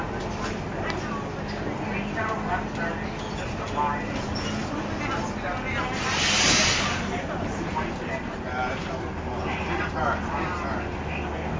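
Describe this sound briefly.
Interior of an articulated city bus on the move: a steady engine and road drone.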